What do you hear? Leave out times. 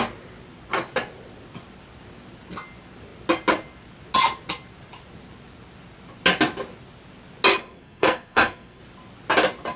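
Small tin cups, lids and teapot of a toy tea set clinking and clattering as they are picked up and set down, in scattered knocks, some with a short metallic ring.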